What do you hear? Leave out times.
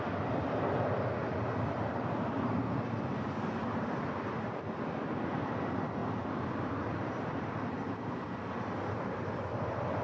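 Passenger jet engines running.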